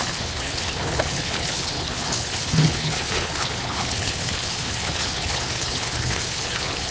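Chicken sizzling on a grill grate over a charcoal fire, pressed under a cast-iron skillet: a steady crackling sizzle with small pops. A short low hum-like sound about two and a half seconds in.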